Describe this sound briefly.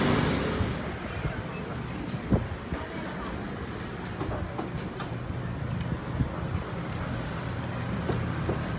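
Street traffic running steadily.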